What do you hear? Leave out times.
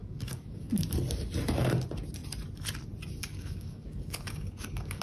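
A strip of white paper being folded and pressed into creases by hand, with irregular crinkling and rustling.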